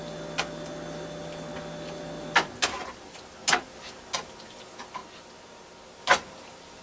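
Slotted spatula knocking and scraping against a skillet while stirring noodles in a creamy sauce: a string of sharp, uneven taps, the loudest about a third and two thirds of the way in. A steady background hum stops about two and a half seconds in.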